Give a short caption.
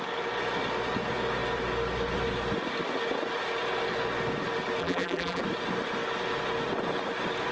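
Borewell drilling rig running loud and steady with a constant mechanical drone.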